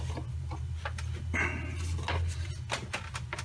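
Scattered light metal clicks and knocks, with a brief scrape about one and a half seconds in, as a pry bar is fitted against the serpentine belt tensioner pulley to take the tension off the belt. A steady low hum runs underneath.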